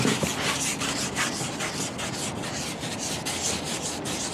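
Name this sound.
fishing pole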